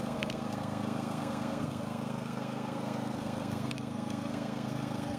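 Riding lawn mower engine running at a steady speed, an even drone that holds its pitch throughout.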